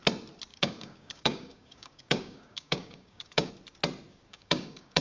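Stylus tapping on a writing surface as a word is handwritten: sharp, irregular taps, about three or four a second.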